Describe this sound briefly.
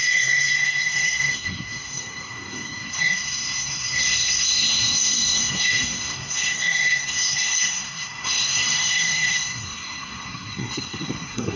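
Wheels of a Czech Railways Class 810-type two-car railbus squealing against the rails as it runs through the station. The high-pitched squeal comes and goes in several stretches over a low rumble of the wheels.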